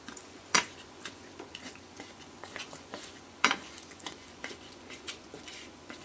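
A black spatula stirring a chunky chicken and potato stew in a pan: soft scrapes and light ticks, with two sharper knocks against the pan about a half and three and a half seconds in.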